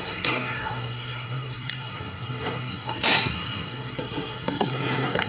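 Knocks and taps of metal on a stainless steel window grill being fitted by hand, the loudest a sharp knock about halfway through. A short falling squeal comes near the start, over a steady low hum.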